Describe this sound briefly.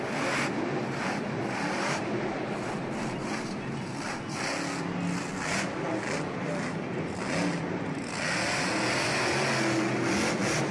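Supercharged monster truck engines revving hard, the pitch rising and falling as the throttle opens and shuts.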